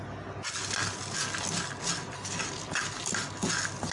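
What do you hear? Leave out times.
A steel spoon stirs whole spices dry-roasting in a metal frying pan: chickpeas, cumin, black peppercorns, coriander seeds and dried red chillies.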